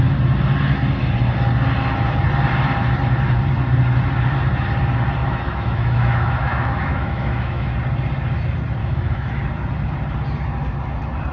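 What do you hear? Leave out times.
MARC MP36 diesel locomotive's 16-cylinder EMD 645 engine working hard as it pulls the train of bi-level coaches away.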